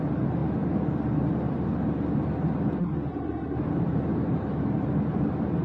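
Steady, dense rumble of vehicle noise, dipping slightly about two and a half seconds in.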